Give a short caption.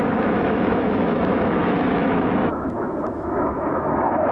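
Eurofighter Typhoon's twin EJ200 turbofan jet engines during a dry strafing pass, with no cannon fired.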